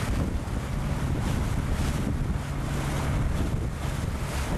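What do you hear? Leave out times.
Strong wind buffeting the microphone over rushing, splashing waves as a sailing yacht heels through choppy water, with a steady low hum underneath.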